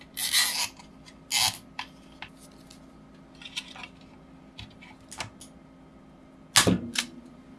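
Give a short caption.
Bosch cordless drill/driver running in several short bursts.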